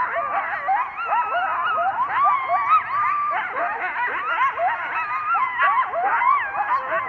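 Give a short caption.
Coyotes howling and yipping together.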